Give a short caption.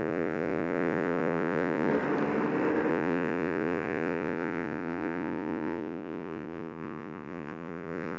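Onboard sound of a dirt flat-track racing motorcycle at race pace: the engine revs rise and fall as it runs the oval.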